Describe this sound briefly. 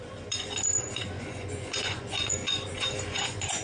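Loose steel parts and tools clinking and clattering against each other as they are handled, some knocks leaving a short metallic ring.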